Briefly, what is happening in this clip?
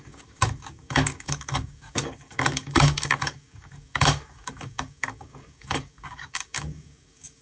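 RAM sticks being handled and seated in the memory slots of a small desktop PC: bursts of small plastic-and-metal clicks and knocks.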